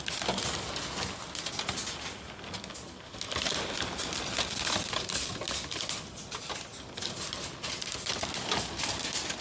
koeln, rain in cullis - koeln, heavy rain at window
heavy rain during a thunderstorm.
recorded june 22nd, 2008.
project: "hasenbrot - a private sound diary"